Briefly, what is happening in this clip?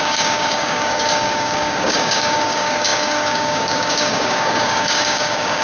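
Wooden crate stacking machine at work: a motor hums steadily while wooden crates knock and clatter as they are lifted, stacked and moved along the conveyor.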